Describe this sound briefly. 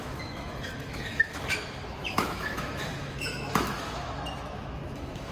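Badminton rally: several sharp cracks of rackets striking the shuttlecock, with short shoe squeaks on the court floor, in a large echoing sports hall.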